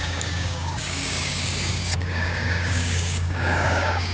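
Pencil scratching a marking line along a speed square onto a pine board, in a few long strokes, over a steady low hum.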